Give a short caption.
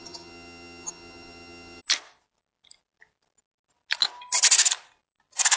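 Cordless drill driving screws through tire irons into a wooden block in short bursts.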